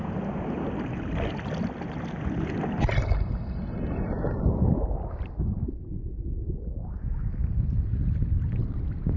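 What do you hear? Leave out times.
Rough sea water splashing and sloshing over a waterproof GoPro at the surface.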